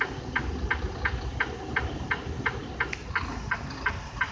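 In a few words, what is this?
flasher relay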